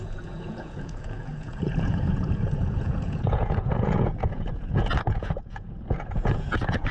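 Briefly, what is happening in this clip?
Scuba diver's regulator breathing, heard underwater.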